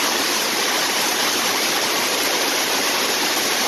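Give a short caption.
Heavy rain pouring down, a steady, even rushing hiss.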